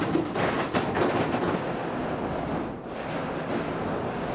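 Steady rumbling noise inside a working tower windmill as its sails turn in the wind, with faint irregular knocks.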